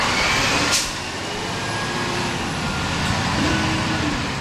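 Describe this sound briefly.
Peterbilt 320 garbage truck with a DaDee Scorpion automated side-loader arm working a cart. The engine rises and falls in pitch as it drives the hydraulics.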